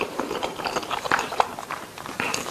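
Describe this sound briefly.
Close-miked chewing of a mouthful of spaghetti in tomato sauce: a dense, irregular run of short wet clicks and smacks.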